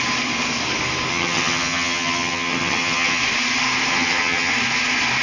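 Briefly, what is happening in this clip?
Outboard motor running steadily at speed, its drone mixed with a steady rush of wind and water as the boat planes through chop.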